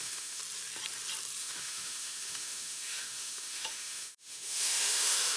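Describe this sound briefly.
Lamb neck and shank pieces sizzling loudly as they sear with onions in a steel pot and are stirred and turned, in short clips separated by sudden cuts. Later the sizzle gives way to quieter bubbling broth with a few clicks of a spoon against the pot, over a steady low hum.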